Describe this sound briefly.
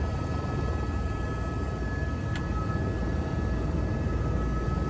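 Helicopter cabin noise: a steady low rotor rumble with a constant high-pitched engine whine, heard from inside a running helicopter.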